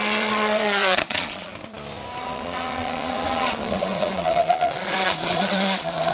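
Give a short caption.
Rally cars (Mini John Cooper Works WRC and Ford Fiesta RS WRC) passing one after another with their 1.6-litre turbocharged four-cylinder engines revving hard.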